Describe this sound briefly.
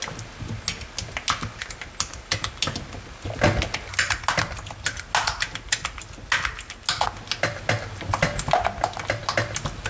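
Silicone spatula stirring melting chocolate and butter in a glass bowl over a water bath, with clinks and scrapes against the glass.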